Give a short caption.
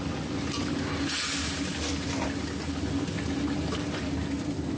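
Thick spice paste bubbling and sizzling in a karahi with hilsa fish pieces in it, as the fish is lightly fried in the masala. A steady low hum runs underneath, and there are a few sharp knocks.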